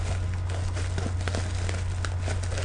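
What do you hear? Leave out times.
Plastic bubble wrap and packing tape crinkling and crackling in the hands as a taped package is picked and pulled at, with scattered small clicks, over a steady low hum.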